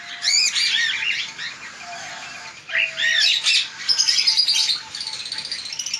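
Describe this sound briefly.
Caged cockatiels and other aviary birds chirping and squawking throughout, many calls overlapping, with short lower notes repeating underneath.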